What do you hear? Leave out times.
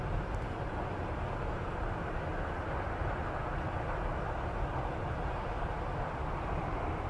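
Steady rumbling industrial noise from a steel mill, with no breaks, strokes or clear tones.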